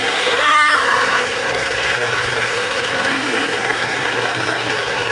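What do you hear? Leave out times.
Small electric citrus juicer's motor running while an orange half is pressed onto its spinning reamer cone.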